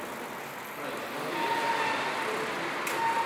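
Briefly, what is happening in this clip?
Street ambience along a shopping arcade.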